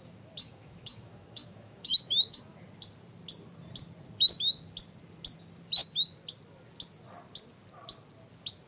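Spotted sandpiper calling: a steady series of short, sharp, high 'weet' notes, about two a second, with a few coming as quick double notes.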